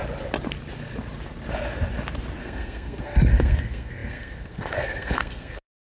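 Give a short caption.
Footsteps of a person walking at a steady pace along a trail, short regular steps over a low rumble.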